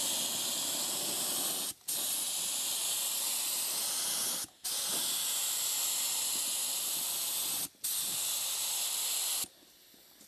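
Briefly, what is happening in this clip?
DeVilbiss StartingLine HVLP spray gun with a 1.8 mm tip spraying catalysed primer, run wide open.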